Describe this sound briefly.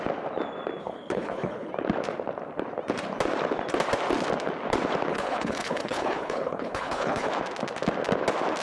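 Many consumer fireworks going off at once: a dense, unbroken run of bangs and crackle from aerial shells and rockets bursting overhead.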